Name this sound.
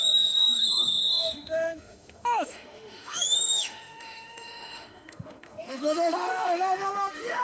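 whistle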